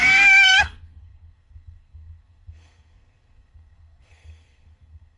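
A high-pitched voice holding one drawn-out, wordless cry that rises in pitch and cuts off suddenly about half a second in.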